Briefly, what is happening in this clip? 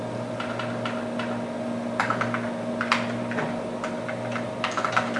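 Typing on a Xerox Alto keyboard.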